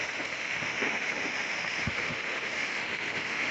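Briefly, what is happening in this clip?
Heavy rain pelting down on a flooded street: a dense, steady hiss thick with small drop impacts.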